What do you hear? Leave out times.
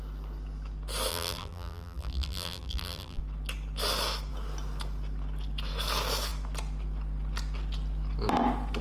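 A person slurping and chewing instant noodles.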